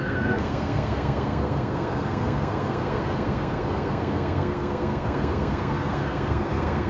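Steady, even rumble of freeway traffic, with no single event standing out.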